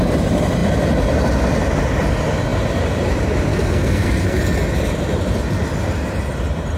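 Freight train boxcars rolling past at close range: a steady rumble of steel wheels on the rails. It gets a little quieter over the last few seconds.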